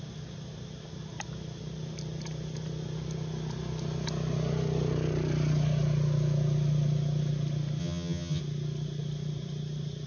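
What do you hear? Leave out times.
Motor vehicles passing on a nearby road.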